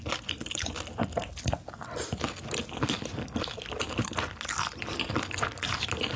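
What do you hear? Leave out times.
Close-miked chewing and crunching of steamed yellow stingray, a dense run of quick wet crunches and mouth sounds.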